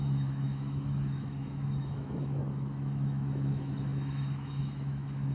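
Deutz-Fahr 5690 HTS combine harvester running steadily under load while cutting barley: an even engine drone with a thin, constant high whine above it.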